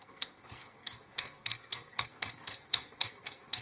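A vegetable peeler scraping the skin off a raw potato in quick, repeated strokes, about three to four a second.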